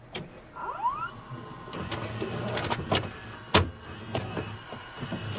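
Mechanism of a video cassette deck clicking and clunking, with a short motor whine rising in pitch about half a second in and a loud click about three and a half seconds in.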